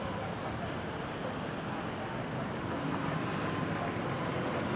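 Busy city street ambience: steady road traffic noise with motor vehicles going by, and voices in the background.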